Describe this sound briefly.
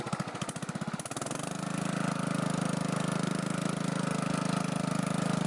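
Riding lawn tractor's engine.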